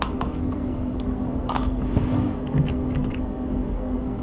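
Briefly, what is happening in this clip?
A few faint, irregular clicks of computer keys being tapped, over a low steady hum.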